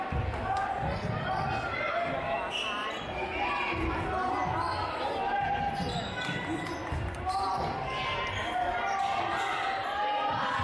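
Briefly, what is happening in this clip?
Basketball dribbled on a hardwood gym floor during live play, a string of repeated thumps, with sneakers squeaking on the court and players' and spectators' voices in a large gym.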